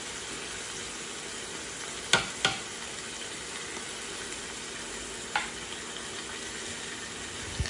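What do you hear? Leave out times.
Onions and ground spices sizzling in hot oil in a non-stick wok.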